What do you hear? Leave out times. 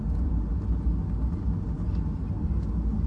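Steady low rumble in the cabin of a Boeing 757-232 taxiing after landing, its Pratt & Whitney PW2000-series engines at idle, with a few faint clicks.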